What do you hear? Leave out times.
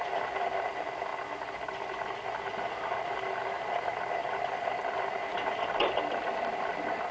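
Small electric motor and gear train inside a vintage Hamm's Beer motion sign running steadily, a continuous whirring rattle with a faint steady tone, as it turns the sign's changing picture panels.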